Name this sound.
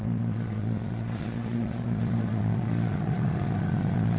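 mechanical hum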